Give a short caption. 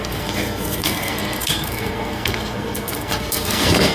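A razor knife cutting and trimming the curled edge of old sheet vinyl flooring along a metal square. Scattered small clicks and taps come from the blade and square on the floor.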